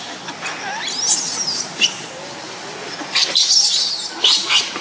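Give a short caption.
Baby macaque squealing: several short, high-pitched cries that sweep up and down.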